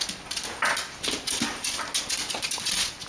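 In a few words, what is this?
dog claws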